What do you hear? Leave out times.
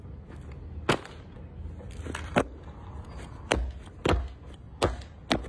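Heavy lace-up boots stepping on a hard concrete surface, each step a sharp knock.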